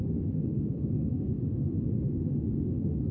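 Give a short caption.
Steady low rumble of a passenger airliner's cabin in flight, the engine and airflow noise heard from inside the cabin.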